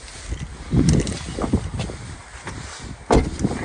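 Handling knocks in the cargo area of a 2021 Honda CR-V as the cargo floor panel is lowered over the spare tire kit, then one sharp slam about three seconds in.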